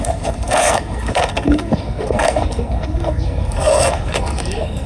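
A few short scrapes and knocks of a plastic toy alligator being shoved and dragged across a sandy concrete yard by a baby monkey, about four in all.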